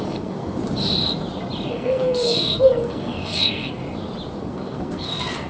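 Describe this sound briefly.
Young common starlings begging for food at a nest box.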